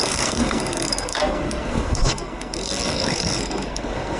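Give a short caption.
Fishing reel being cranked.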